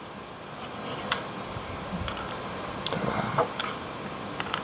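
Plastic clicks and handling noise as the pieces of a model aircraft's plastic display stand are fitted together by hand, with several sharp ticks at irregular intervals.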